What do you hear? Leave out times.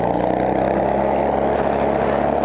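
Racing ride-on lawn mower's engine running at steady high revs, heard from on board the mower.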